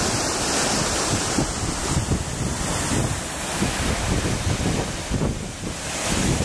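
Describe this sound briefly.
Waterfall rushing steadily, with wind buffeting the microphone in irregular gusts.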